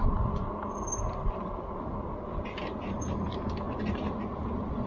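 Steady wind and rolling road noise while riding a Lectric XP e-bike, with a few faint clicks and two brief high squeaks, about a second and three seconds in.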